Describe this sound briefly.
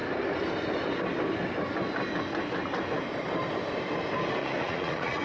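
Conrail double-stack container freight train rolling past: a steady rumble of steel wheels on rail, with the rhythmic clickety-clack of wheels over rail joints coming and going.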